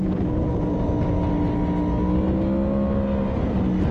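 Sport motorcycle engine running at steady high revs, its note slowly rising as it accelerates, over wind rush on the helmet microphone. About four seconds in there is a short click and the engine note shifts.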